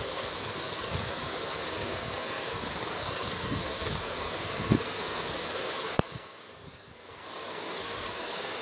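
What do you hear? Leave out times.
Steady rushing room noise with scattered soft low knocks.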